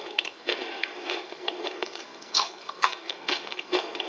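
Crisp crunching of homemade oven-baked potato chips being bitten and chewed, a run of irregular crackles. The crunch is the test of how crispy the chips have baked.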